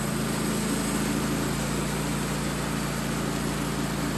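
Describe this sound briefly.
Wood-Mizer portable bandsaw sawmill running under load, its engine driving the band blade through a 30-inch pine log in a steady drone.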